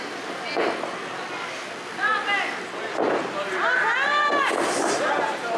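Spectators shouting at a small wrestling show, loudest about three and a half seconds in, with two sharp thuds from the wrestling ring, about half a second in and again about two and a half seconds in.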